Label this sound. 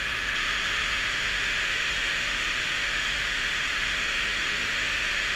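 tractor engine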